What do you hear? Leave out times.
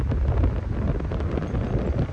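Strong wind buffeting the microphone: a steady low rumble broken by irregular gusts.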